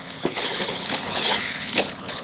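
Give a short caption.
Radio-controlled monster truck driving across artificial turf.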